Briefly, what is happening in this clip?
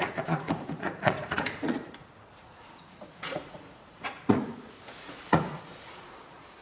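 Knocks, clunks and scrapes from the upper intake manifold of a Toyota 1MZ-FE V6 as it is rocked loose and lifted off the engine. The sound comes in several clusters of clatter.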